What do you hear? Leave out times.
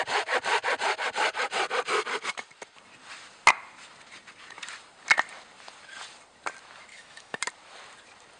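Hand saw cutting through a thin branch with quick, even back-and-forth strokes, in two bouts separated by a short pause. Afterwards come several separate sharp wooden knocks as the cut lengths of firewood are picked up and clack together.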